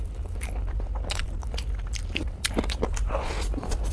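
Close-miked eating sounds of a person biting and chewing a mouthful of chicken and biryani rice eaten by hand: irregular wet clicks and smacks. A steady low hum runs underneath.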